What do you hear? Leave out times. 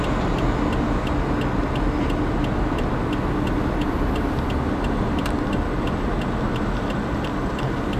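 Steady road and engine noise of a vehicle driving on a highway.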